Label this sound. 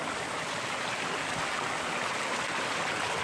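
stream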